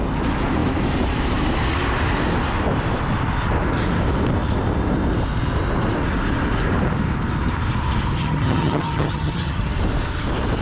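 Steady wind rush buffeting the microphone while riding a Dualtron X2 Up electric scooter at speed. It is a continuous, even rushing noise with a heavy low rumble and no clear rhythm.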